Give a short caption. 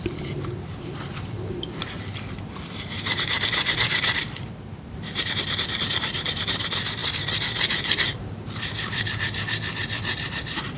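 Steel wool scrubbing a wet etched PCB, scouring the black printed resist off the copper traces.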